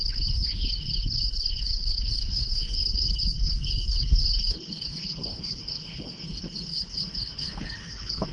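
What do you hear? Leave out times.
A chorus of insects chirping, a fast steady pulsing at two high pitches.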